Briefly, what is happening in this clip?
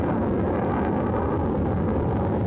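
JF-17 Thunder fighter jet's single RD-93 turbofan engine roaring as the jet flies a display pass overhead.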